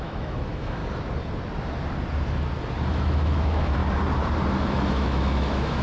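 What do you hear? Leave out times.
City street traffic with a motor vehicle's engine running close by.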